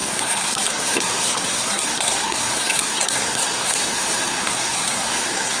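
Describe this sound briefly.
A ferret licking and smacking watered-down food from a feeding syringe: irregular small wet clicks.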